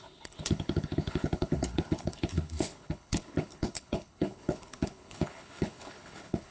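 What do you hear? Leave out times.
Curved metal armour lames clinking and clattering against each other and the workbench as they are handled and fitted together, in scattered sharp clicks and knocks.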